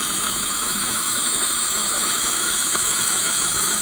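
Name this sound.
hiss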